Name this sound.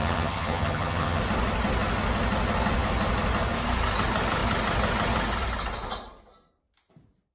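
tractor engine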